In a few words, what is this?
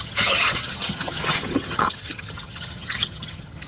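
water pump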